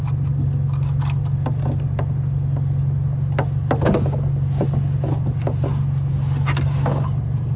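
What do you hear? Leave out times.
Wrench work on the A/C compressor's mounting bolts.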